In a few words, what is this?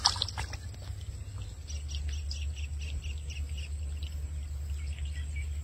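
plastic bag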